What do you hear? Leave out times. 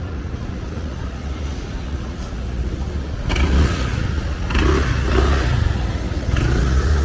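Outdoor traffic rumble.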